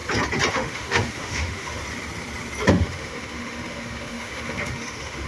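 Automated side-loader garbage truck working its hydraulic grabber arm to lower an emptied cart, with a run of clattering knocks early on and a single heavier thud about two and a half seconds in, over the truck's engine running steadily.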